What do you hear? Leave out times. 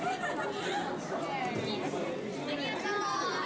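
Group chatter: many overlapping girls' voices talking at once, steady throughout.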